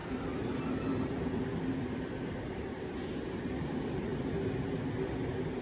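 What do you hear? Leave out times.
Graffiti-covered SNCB passenger train rolling out past the platform: a steady rumble of coaches and wheels on the track with a low hum.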